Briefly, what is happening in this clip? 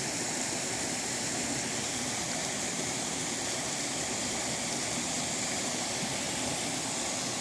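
Small creek cascade.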